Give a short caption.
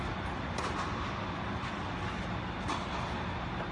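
Tennis racket strings hitting a tennis ball in a rally.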